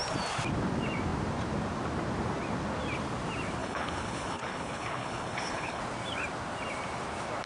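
Birds chirping in short calls, several times, over a steady low rumble, with a single sharp click near the end.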